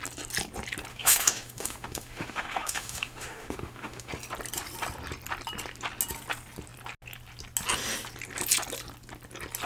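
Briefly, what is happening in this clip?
Close-miked, deliberately loud slurping and chewing of instant ramen noodles by two people, full of wet mouth clicks, with several louder, longer slurps along the way. Chopsticks now and then clink against the ceramic bowls.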